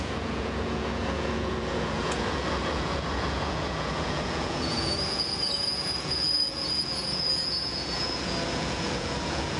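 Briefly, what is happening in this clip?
VIA Rail passenger train, coaches trailed by P42DC locomotive 906, rolling slowly along the station track and braking to a stop.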